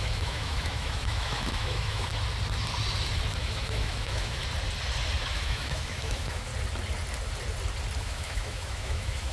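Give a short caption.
Rain falling, an even hiss with scattered sharp ticks of drops striking close by, over a steady low rumble.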